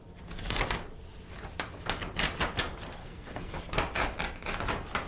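A stack of newsprint sheets being torn off a pad's glued binding, a slow run of irregular paper crackles and rips as the sheets come away.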